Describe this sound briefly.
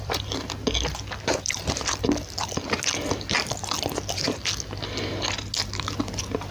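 Close-miked ASMR eating sounds: a person crunching and chewing a meal of crispy fried tilapia with rice and stir-fried bok choy, many sharp crunches in quick succession.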